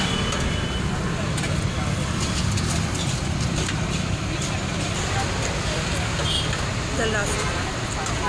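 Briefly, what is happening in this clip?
Outdoor street ambience: a steady low rumble of road traffic, with a few sharp clicks and faint voices in the background.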